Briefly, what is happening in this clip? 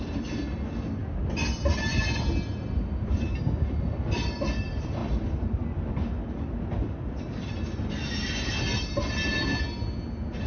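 Humsafar Express LHB passenger coaches rolling past.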